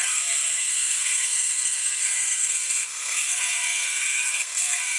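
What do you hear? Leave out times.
Angle grinder with an abrasive disc grinding a steel spanner into a knife blade: a steady, high-pitched grinding whine whose pitch shifts as the disc bites.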